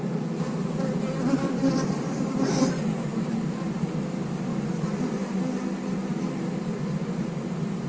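A mass of honey bees buzzing steadily around an opened hive and a bee-covered frame, swelling slightly about one and a half to two and a half seconds in.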